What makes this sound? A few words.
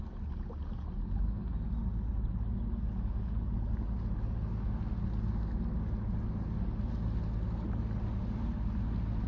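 boat engine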